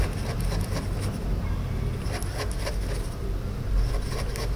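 Pen scratching on paper in many short, irregular strokes, faint.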